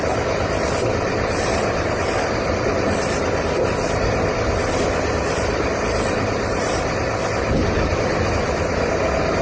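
Fishing boat's engine running steadily, a constant low drone, with three short knocks spread through it.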